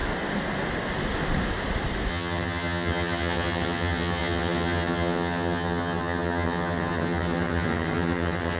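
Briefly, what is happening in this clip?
Surf breaking and washing on a sandy beach, a steady rush of waves.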